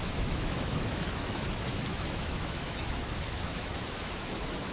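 Steady rain with a continuous low rumble of thunder underneath.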